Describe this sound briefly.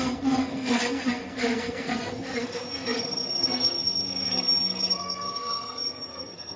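Diesel-electric locomotive (DEL 7368) hauling a Mugunghwa-ho passenger train into a station.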